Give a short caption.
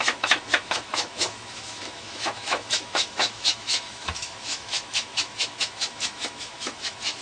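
Distress ink pad dabbed and rubbed along the edges of a paper tag.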